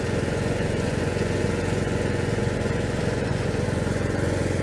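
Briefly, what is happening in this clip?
Troy-Bilt Pony riding tractor's engine, just started, running steadily on a test run after both transmission drive belts were replaced.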